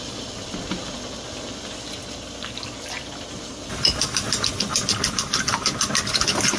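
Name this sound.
tapping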